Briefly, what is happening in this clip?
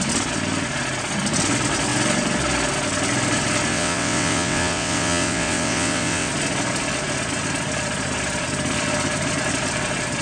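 Briggs & Stratton 26 hp V-twin lawn tractor engine running steadily, just started on choke at half throttle. This is its first run after a valve-guide repair.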